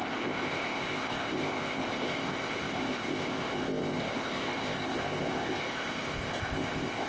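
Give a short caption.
A freight train of open box wagons rolling past close by, with a steady rumble and clatter of wheels on the rails and several high ringing tones.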